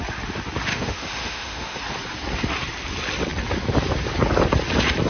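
Strong wind buffeting the microphone in gusts, over small waves washing and splashing against a concrete seawall at high tide, growing louder in the second half.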